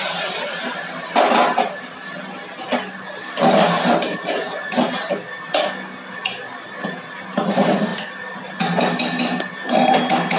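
Hot water pouring into an aluminium pressure cooker, ending about half a second in. Then a spatula stirs the wet rice mixture, knocking and scraping against the pot's sides with irregular clinks about every half second.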